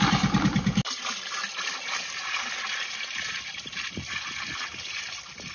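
An engine running with a steady, rapid beat stops abruptly about half a second in. After it, irrigation water runs and trickles.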